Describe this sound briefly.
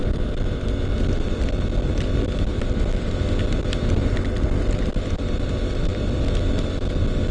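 Honda NC750X's parallel-twin engine running steadily while riding, with heavy wind buffeting on the microphone.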